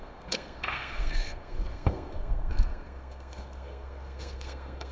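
Sharp knocks and pops of baseball infield practice: a ball hit off a bat, then caught in leather gloves after the throw, over a low rumble of wind on the microphone.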